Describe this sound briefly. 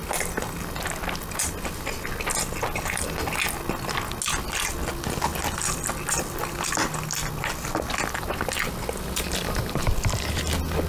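Close-up chewing and crunching of crispy fried chicken karaage, with many sharp crunches and wet mouth clicks.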